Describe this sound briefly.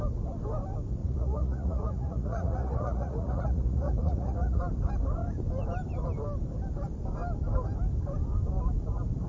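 A flock of waterbirds calling.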